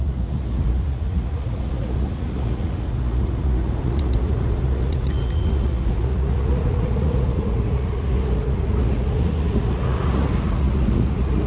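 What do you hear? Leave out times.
Car driving through city streets: steady engine and road rumble with wind noise.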